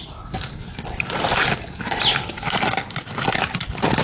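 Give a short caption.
Siberian husky gnawing on a large bone.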